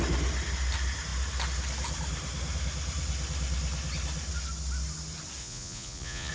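Low, steady engine rumble of a motor vehicle, easing off about four and a half seconds in, with a few faint clicks.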